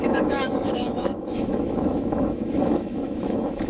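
Wind buffeting the microphone: a steady, loud low rush with no let-up. A voice speaks briefly in the first second.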